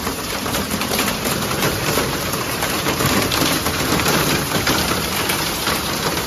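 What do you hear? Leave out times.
Rain falling.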